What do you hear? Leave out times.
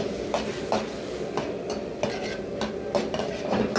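Metal ladle clanking and scraping against a wok while shrimp, peas and carrots are stir-fried.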